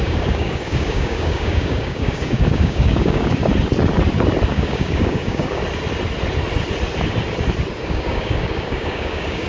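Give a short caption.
Low steady hum from a VIRM double-deck electric train standing at the platform, ready to depart.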